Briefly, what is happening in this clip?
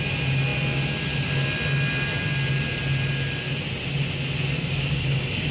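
Sliding table saw running steadily with its dust extraction, a continuous whir with a pulsing low hum, as short profiled moulding strips are cut.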